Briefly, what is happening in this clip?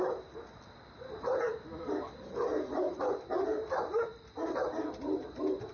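Five-month-old Cane Corso puppy barking repeatedly in short bursts, alert barks at a person standing still.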